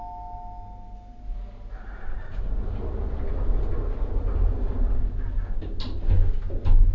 wolfsburg, hotel, elevator
A german speaking elevator in a hotel
Part 1 - arrival and drive upwards
soundmap d - social ambiences and topographic field recordings
Wolfsburg, Germany